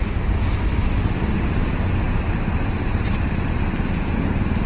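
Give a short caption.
Insects in grass shrilling in a steady high-pitched drone.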